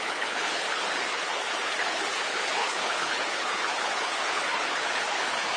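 Flowing water rushing steadily, an even noise that holds at one level throughout.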